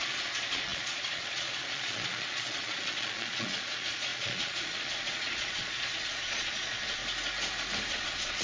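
ILIFE X5 robotic vacuum cleaner running steadily as it drives back to its charging dock: an even whirring hiss with a few faint clicks.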